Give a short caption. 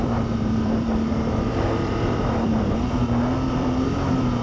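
Triumph Trident T160's three-cylinder engine heard from on board at speed, its note rising and falling with the throttle through the corners.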